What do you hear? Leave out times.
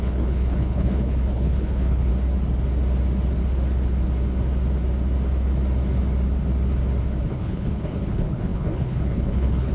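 Steady low drone of a car's engine and tyres on the road, heard from inside the cabin while driving at highway speed.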